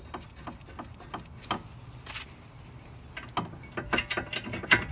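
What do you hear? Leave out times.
Hand ratchet clicking in quick runs as the front brake caliper bracket's 17 mm bolts are threaded in and tightened, with small metal clinks from the bracket and bolts between runs.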